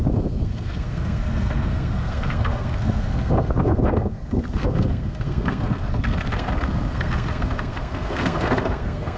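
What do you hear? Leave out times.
Power wheelchair driving over rough, cracked asphalt: the wheels rumble steadily over the pavement, with a faint electric motor whine and scattered knocks as it rolls over cracks.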